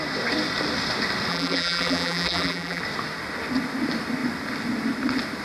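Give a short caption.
Steady outdoor background noise on a parade ground.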